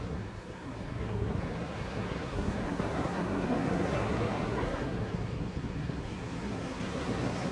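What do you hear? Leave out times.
Ocean surf washing up on a sandy beach, rising and easing as waves break, with wind buffeting the microphone.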